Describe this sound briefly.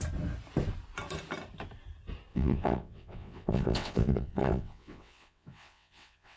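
Square wooden table-leg blanks and a steel square being handled and set down on a wooden surface.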